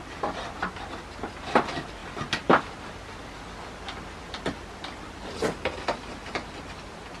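Scattered light knocks and clicks of a plastic dryer-vent flange and a thin wooden fence board being handled and fitted together, the loudest knocks about two and three seconds in.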